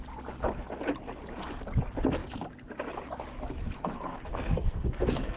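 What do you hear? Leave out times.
Double-bladed paddle dipping and splashing into seawater stroke after stroke from a paddleboard, with water slapping and trickling around the board. Wind buffets the microphone in an uneven rumble.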